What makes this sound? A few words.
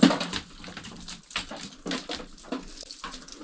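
loose rock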